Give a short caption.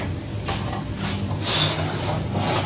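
Hands handling the plastic cabinet of a CRT television.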